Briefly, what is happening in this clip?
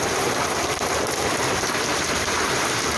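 Steady rain: an even hiss with many small, quick drop ticks throughout.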